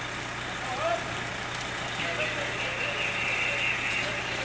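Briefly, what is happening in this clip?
Fire truck's diesel engine idling at the curb, a steady low drone, with indistinct voices of the crew in the background.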